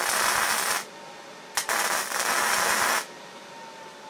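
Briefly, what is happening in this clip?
MIG welding with a Miller Multimatic 220.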